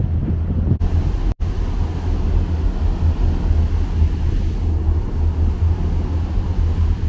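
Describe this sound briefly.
Cruise boat's engines running with a steady low rumble, with wind buffeting the microphone and the rushing of the churned-up wake behind the boat.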